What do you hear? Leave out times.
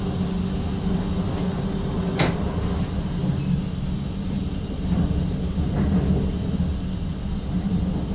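Cab of an NS ICM electric multiple unit under way: steady rumble of the running train with a low hum. A few sharp clicks cut through it.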